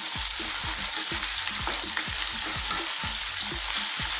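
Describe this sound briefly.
Sliced onions and ginger-garlic paste sizzling in hot sunflower oil in a non-stick wok. A wooden spatula stirs and tosses them throughout, with frequent small scrapes and taps against the pan.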